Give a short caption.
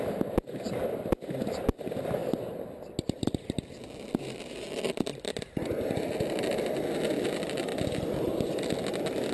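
Fireworks display heard from close to the firing point: a string of sharp bangs from shells launching and bursting.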